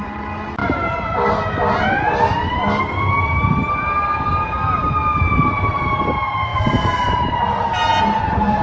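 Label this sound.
fire engine siren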